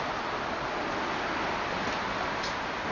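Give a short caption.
Steady ambient noise of a large hall, with a few faint clicks and taps scattered through.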